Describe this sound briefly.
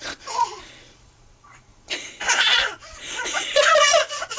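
A young child laughing in short bursts.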